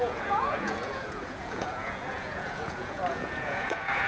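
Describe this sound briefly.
Players and spectators calling out and chattering, with no one voice clear.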